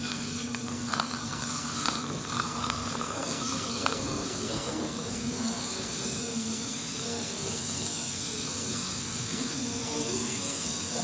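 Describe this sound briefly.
Dental saliva-ejector suction running in the patient's mouth.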